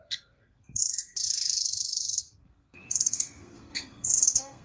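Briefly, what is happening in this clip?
Blue nuthatch calling: several loud, high-pitched trilled bursts.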